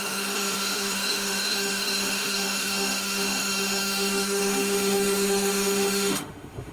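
Electric winch (drum) motor of a small goods lift running with a steady hum and whine, cutting off suddenly about six seconds in.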